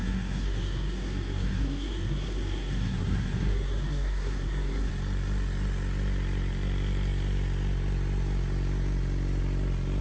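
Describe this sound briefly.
BMW S1000RR inline-four engine idling steadily through Akrapovic titanium headers and the stock sport exhaust, just after starting.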